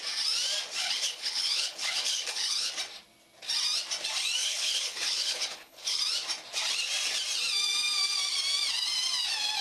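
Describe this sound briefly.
1980s Tandy radio-controlled toy truck's small electric motor and gearbox whining, the pitch rising and falling over and over as the truck speeds up and slows.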